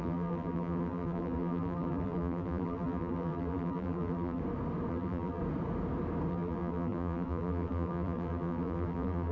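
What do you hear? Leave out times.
Steady cabin noise inside an Airbus A320-232 airliner: its IAE V2500 jet engines and the rushing air, with a few fixed humming tones over an even rush, unchanging throughout.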